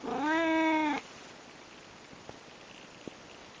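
Orange tabby cat giving one meow about a second long, shortly after the start, answering its owner's voice.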